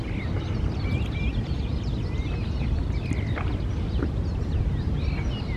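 Small birds chirping and whistling in short, scattered notes, over a low steady rumble.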